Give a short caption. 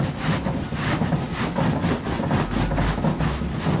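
Cleaning cloth rubbing across a leather sofa cushion in a steady run of short strokes, wiping leather cleaner off the surface.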